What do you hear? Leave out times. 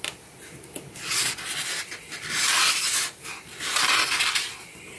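Pages of a paperback comic and puzzle book being flipped and turned by hand: soft paper rustles and swishes at irregular intervals, with short quiet gaps between.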